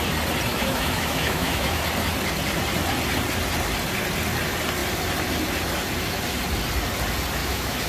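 Steady mechanical running noise of an operating toy train layout: toy trains and motorised accessories running on the tracks, an even rumble and whir with no distinct events.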